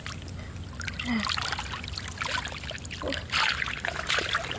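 Shallow muddy water sloshing and splashing as bare feet and hands move through it, with a few louder splashes about three and a half seconds in.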